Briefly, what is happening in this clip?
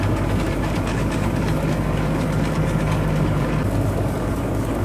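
Compact farm tractor's diesel engine running steadily as it pulls an onion digger, along with the clatter of the digger's chain conveyor carrying onions and soil.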